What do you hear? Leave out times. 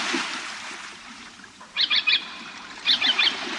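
A nature sound bed: waves washing in and receding in slow swells.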